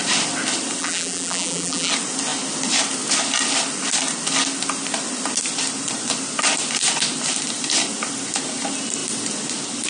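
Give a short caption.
Urad and chana dal with mustard seeds and curry leaves sizzling in a little oil in a nonstick pan, being lightly fried until reddish while stirred with a plastic spatula.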